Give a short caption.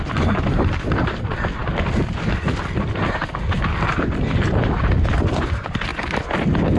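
Mountain bike on a dry dirt and rock downhill trail, heard from a helmet camera.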